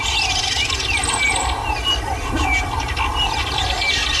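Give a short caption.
Chorus of wild animal calls.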